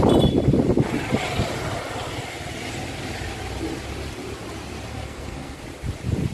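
Strong wind gusting against the microphone: a low rumbling buffet that swells just after the start, eases off, and swells again near the end.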